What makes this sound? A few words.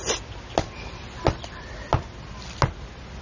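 chopping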